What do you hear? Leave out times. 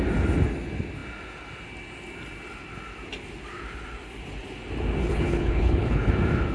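Wind buffeting the microphone on an open upper deck of a cruise ship.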